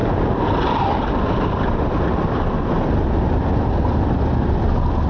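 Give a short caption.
Cessna 172's engine and propeller heard from a wing-mounted camera under heavy wind rush during the landing approach and touchdown.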